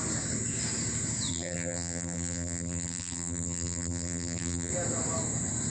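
Insects trilling steadily at a high pitch, with a short falling chirp about a second in.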